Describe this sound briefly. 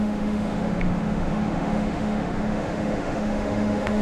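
A small engine runs steadily with a slow, even pulse.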